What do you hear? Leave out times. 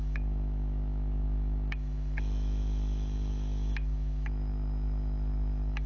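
An LCD Charger TGX12 Ni-MH/Ni-Cd AA battery charger, picked up through contact microphones, gives off a steady electrical hum and buzz while charging.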